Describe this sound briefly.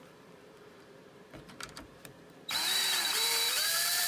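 Power drill driving a long screw through a coyote head form into its neck socket. After a few light handling clicks.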